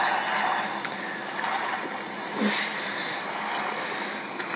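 Steady water ambience, an even wash like waves or flowing water, with a brief low sound about two and a half seconds in.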